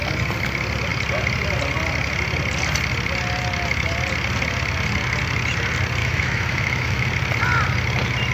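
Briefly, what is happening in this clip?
A steady low engine hum, with people talking faintly in the background.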